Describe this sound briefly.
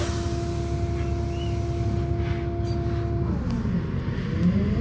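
Bus running, heard from inside the cabin.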